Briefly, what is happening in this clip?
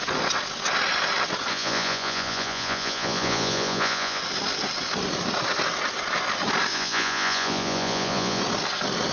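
A handheld gas torch's flame hissing steadily.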